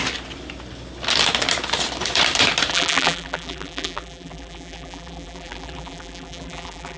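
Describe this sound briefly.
Plastic flameless ration heater pouch crinkling and rustling as it is handled and folded, in irregular bursts.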